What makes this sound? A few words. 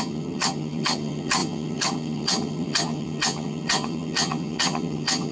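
hammer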